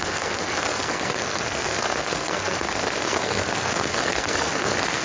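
Heavy thunderstorm rain drumming on a tent, heard from inside: a dense, steady patter of countless drops on the fabric.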